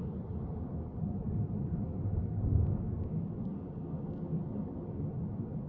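Berlin S-Bahn Class 485 electric train running, heard from inside the carriage: a steady low rumble from the wheels and running gear, with a few faint ticks.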